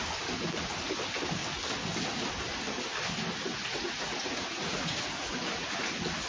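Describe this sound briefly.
Steady autumn rain falling on a wet wooden deck table.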